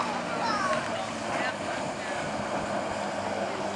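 Motorboat engine running steadily under a rush of water and wind noise, with faint shouts from the people on the tube in the first second or so.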